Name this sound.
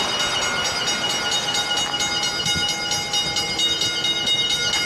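freight train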